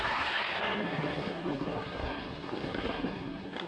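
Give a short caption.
Wind rushing over the microphone of a skier's camera during a downhill run, with the hiss and scrape of skis on snow underneath.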